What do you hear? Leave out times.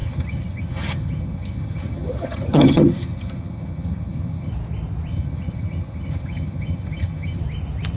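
Claw hammer tapping a fossilized clam held in the palm to crack it open and expose the calcite crystals inside.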